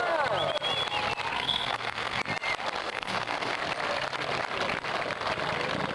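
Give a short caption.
Single-cylinder trials motorcycle engine blipping in short bursts.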